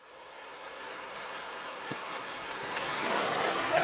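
Surf washing onto a rocky beach, fading in from silence, with faint voices appearing near the end.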